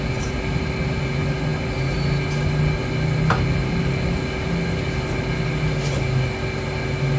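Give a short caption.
Steady mechanical hum.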